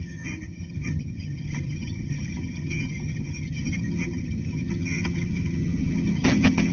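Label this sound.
race car engine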